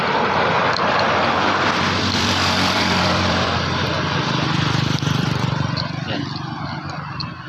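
A motor vehicle passing close by on the road, its engine sound building to a peak about halfway through and then fading away. A sharp knock near the end.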